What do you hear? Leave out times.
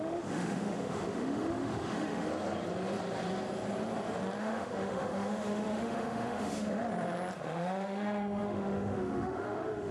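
Drift cars' engines revving hard, their pitch sweeping up and down as they slide past, with tyres squealing and skidding.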